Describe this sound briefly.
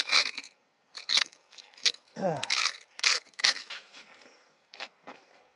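Hand pick digging into solid bedrock.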